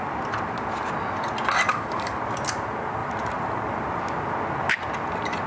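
Light clicks and rattles of a wire and small parts being handled inside an opened coffee grinder's housing, over a steady background hiss. The sharpest clicks come about one and a half seconds in and about four and a half seconds in.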